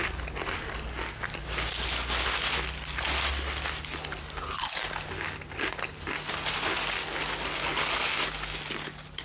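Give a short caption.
Someone eating crispy French fries.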